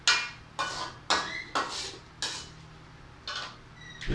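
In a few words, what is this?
cookware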